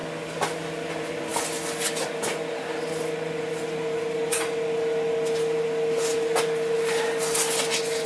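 Steady electric hum, like a small fan motor running, with a few light clicks and metal clinks of tools scattered through it.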